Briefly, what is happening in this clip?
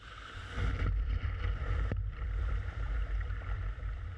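Surf whitewater rushing and splashing around a kayak riding a breaking wave in, with heavy wind rumble on the microphone.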